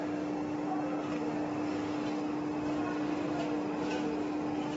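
A steady hum at one unchanging pitch over faint hiss, with a few soft ticks.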